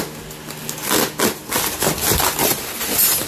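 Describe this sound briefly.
A puppy biting and tearing at a sheet of expanded polystyrene foam.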